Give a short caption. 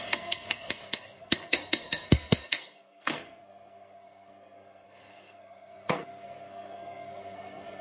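A stick-welding arc cuts off with a sharp crack.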